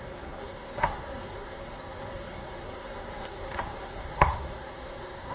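Three computer mouse clicks, the third the loudest, over a faint steady hum.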